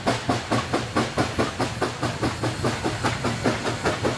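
Steam locomotive exhaust chuffing in an even rhythm, about five beats a second, over a steady low rumble.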